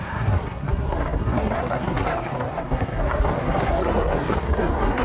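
Wind buffeting the microphone, over the engines of sprint cars running on the circuit.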